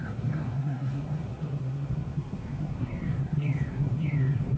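A bird calling: a run of about five falling whistled notes, a little over half a second apart, each louder than the one before, after a few soft short notes near the start. A faint steady low hum lies underneath.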